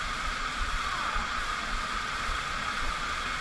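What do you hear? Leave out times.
Underground cave waterfall rushing steadily.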